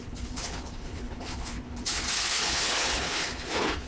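Tissue paper rustling and crinkling as a sneaker is pulled from its shoe box. It gets much louder about halfway through, and a single sharp knock comes near the end.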